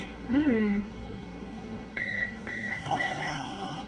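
A kitchen appliance beeps three times, short high tones about half a second apart, then a steady hum comes in.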